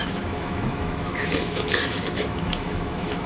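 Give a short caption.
Close-miked chewing of fried fish.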